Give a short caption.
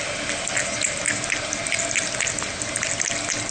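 Tabby cat lapping chocolate milk from a mug.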